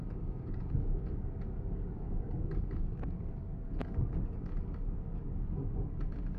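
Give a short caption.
Hyderabad Metro train running steadily along an elevated track, a continuous low rumble heard from inside the carriage, with a few faint clicks.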